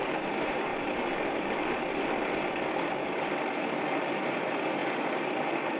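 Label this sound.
torch and lathe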